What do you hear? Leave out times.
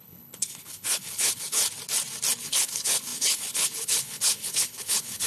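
Cauliflower being grated by hand on a grater.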